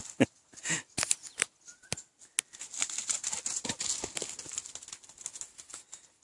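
Footsteps crunching on twigs, leaf litter and gravel, with irregular knocks and rubbing from handling the phone.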